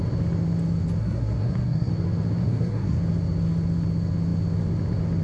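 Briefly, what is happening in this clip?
Diesel-electric banking locomotive's engine running at a steady, even drone, heard from on board, with a thin steady high whine above it.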